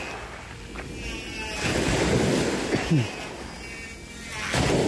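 Small waves washing onto the beach, the surf hiss swelling twice, about two seconds in and again near the end.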